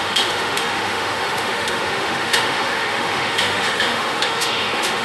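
Pot of spaghetti at a rolling boil: a steady hiss of bubbling water over a faint low hum, broken by scattered sharp ticks at irregular intervals.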